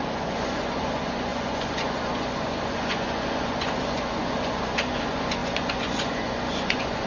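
Scattered keystroke clicks from a computer keyboard, typed slowly, over the steady hum of a running desktop PC's fans.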